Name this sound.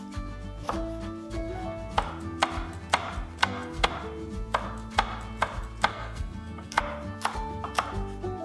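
knife chopping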